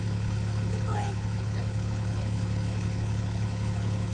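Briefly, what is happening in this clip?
Steady low drone of boat diesel engines idling nearby.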